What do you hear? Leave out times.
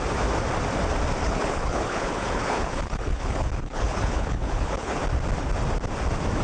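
Whitewater rapids of a river running high and stiff, a steady loud rush of water, with wind rumbling on the microphone.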